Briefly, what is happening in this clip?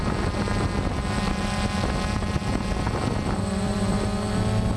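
DJI Phantom quadcopter's motors and propellers buzzing, heard from the camera mounted on the drone. The pitch of the buzz shifts up and down as the motors speed up and slow down while it flies.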